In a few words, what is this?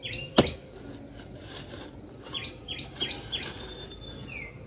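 hoe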